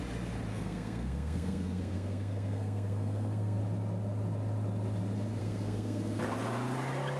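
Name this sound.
car engine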